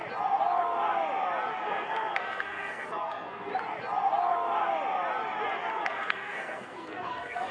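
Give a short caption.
Football spectators shouting: three short separate calls.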